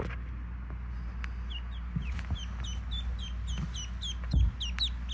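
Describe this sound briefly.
Newly hatched Pekin ducklings peeping: a few scattered peeps.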